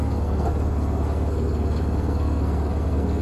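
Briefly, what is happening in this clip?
Kenmore 796.41392.511 front-load washing machine in its final spin, the drum turning at high speed with a steady low hum and whir. It is noisier than usual because of a heavy, unbalanced load.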